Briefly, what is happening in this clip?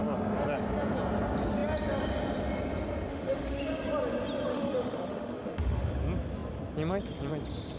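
A basketball being dribbled and bounced on a hardwood gym floor during play, a run of repeated thuds throughout. The sound echoes in a large sports hall.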